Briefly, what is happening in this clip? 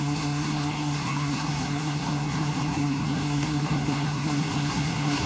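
Engine of a self-propelled celery harvester, a converted bean puller, running steadily under load as it works along the row.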